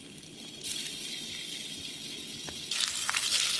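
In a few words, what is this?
frying pan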